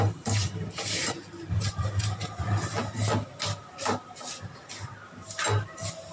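Fingers rubbing dry spiced semolina (rava) around a steel plate: a series of short, uneven scratchy strokes as the grains scrape over the metal, about two a second.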